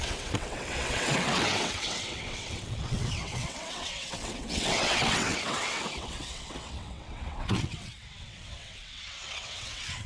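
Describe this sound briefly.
Arrma Talion 6S brushless electric RC truck running flat out over hard-packed dirt and gravel: a rushing mix of motor and tyre noise that rises and falls with the throttle, broken by several sharp knocks as the truck lands. The sound cuts abruptly between short clips.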